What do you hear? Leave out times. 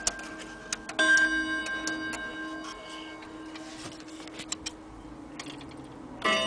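Gustav Becker Westminster mantel clock.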